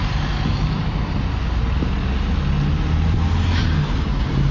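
Wind buffeting a handheld camera's microphone: a steady low rumble with a faint hiss over it.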